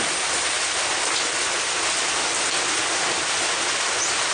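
Steady rain falling: an even hiss with a few faint ticks of drops.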